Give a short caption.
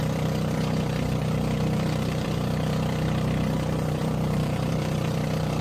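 Outrigger fishing boat's engine running steadily under way, a low even drone with water and wind hiss over it.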